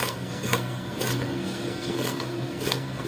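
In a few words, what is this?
scraping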